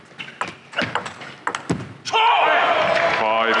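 Table tennis rally: a quick run of sharp clicks as the celluloid ball is struck by the bats and bounces on the table. A little over two seconds in, the rally ends and loud voices take over.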